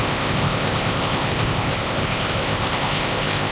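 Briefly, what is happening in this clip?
Engine-driven generator of an electrofishing unit running steadily, its hum stepping to a different note a few times, over the rush of shallow stream water.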